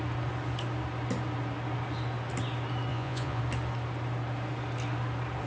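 Eating at close range: a scattering of short sharp clicks of a fork against a plate and mouth noises of chewing, over a steady low hum.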